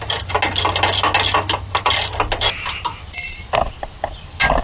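Hand wrench working a nut at a Jeep Wrangler JK's lower shock mount: a quick run of metallic clicks, then a short ringing clink about three seconds in and two heavier knocks near the end.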